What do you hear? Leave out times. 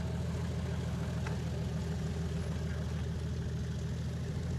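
Light tow plane's piston engine idling with its propeller turning, a steady low drone.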